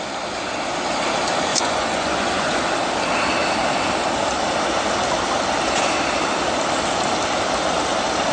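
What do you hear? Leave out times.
River water rushing over a shallow rocky riffle: a steady, even rush of flowing water.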